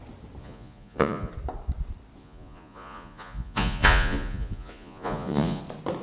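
Handling noise: a few sharp knocks and clatters, the loudest about four seconds in, followed by rustling as the handheld camera and things around it are moved.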